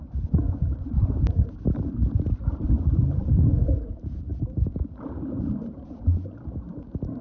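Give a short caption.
Muffled underwater noise from a submerged camera: a low, uneven rumble of moving water with frequent dull knocks and surges.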